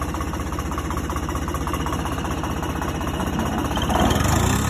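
A tractor engine idling with a steady, rapid beat of firing strokes, swelling louder about four seconds in.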